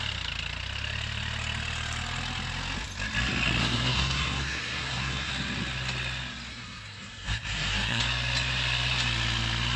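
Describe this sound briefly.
Kubota L-series tractor's diesel engine working as the tractor pushes soil with its front blade, the engine note rising and falling again and again with throttle and load, with a few brief dips.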